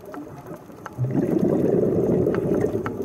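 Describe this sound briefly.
Scuba regulator breathing heard underwater: short hissing inhalations through the regulator alternate with longer bubbling exhalations, three of them.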